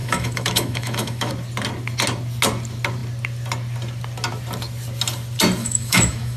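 Maine Coon cat biting and chewing on a metal gate bar: irregular light clicks of teeth against the metal, with two louder knocks a little after the halfway mark.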